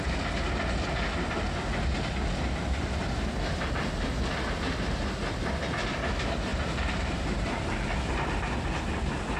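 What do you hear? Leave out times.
Stone-crushing plant running: a jaw crusher and a double roller crusher breaking mineral stone, with belt conveyors. It makes a steady, dense machine din with a constant rattle and clatter of rock.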